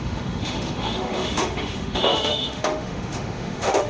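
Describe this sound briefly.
Electric arc welding of a stainless-steel tube frame: short crackling tack welds, heard over a steady low hum and street traffic with occasional horn toots.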